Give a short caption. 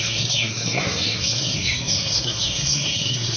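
Many small birds chirping in quick, overlapping short calls, over a steady low rumble.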